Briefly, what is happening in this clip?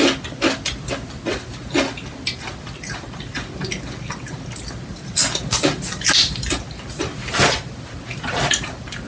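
A person chewing a Paqui ghost pepper tortilla chip: irregular crisp crunches.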